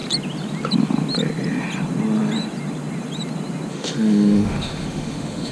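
Small birds chirping, with short high chirps scattered throughout over a steady low background noise. Two brief low hums come through, one about two and a half seconds in and a louder one about four seconds in.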